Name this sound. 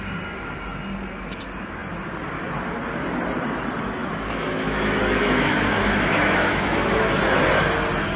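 road traffic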